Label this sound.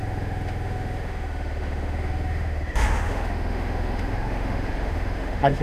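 motorcycle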